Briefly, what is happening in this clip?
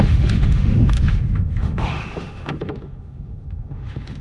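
Kayak hull rushing through choppy sea water, with wind buffeting the microphone, as a hooked yellowfin tuna tows the kayak.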